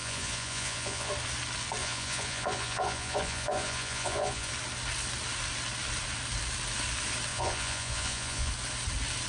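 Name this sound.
frying food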